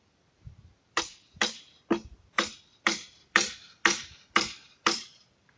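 A hand tool chopping into wood with nine sharp, even strikes, about two a second, as a piece of wood is shaped by hand.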